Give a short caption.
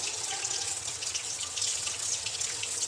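Battered chicken pakoras deep-frying in hot oil in a metal kadhai: a steady sizzle, with a few sharp clinks of a metal spoon against the pan as they are turned.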